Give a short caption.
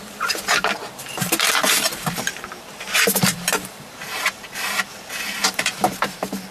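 A series of short rubs and scrapes from handwork on a small wooden tray: a rag wiping finish onto the sapele wood, a craft knife drawn through felt along a steel rule, and the wooden tray being handled. The strokes come in clusters with short pauses between them.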